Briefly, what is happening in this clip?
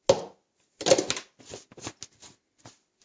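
Water pouring into plastic blender cups of chopped spinach, carrots and celery.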